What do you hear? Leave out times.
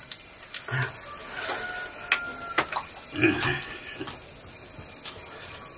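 Steady high-pitched chorus of insects, unbroken throughout.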